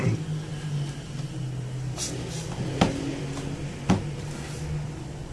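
A small cardboard retail box being handled and opened: a few sharp clicks and knocks and a short rustle of the packaging, over a steady low hum.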